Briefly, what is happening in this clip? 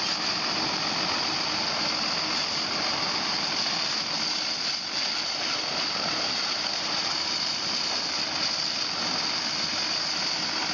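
A hose jet spraying hard against a John Deere tractor's tyres and bodywork: a steady hissing spray with a steady high-pitched whine under it.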